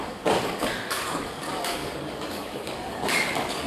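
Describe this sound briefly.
Irregular sharp taps and thumps of badminton play in a large sports hall: rackets striking the shuttlecock and footfalls on the court floor.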